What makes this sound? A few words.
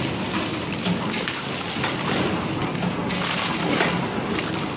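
packaging machine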